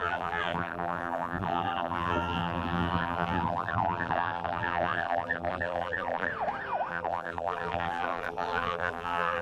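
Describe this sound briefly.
An emergency vehicle siren sounding.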